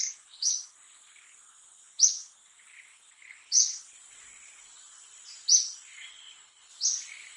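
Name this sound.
bird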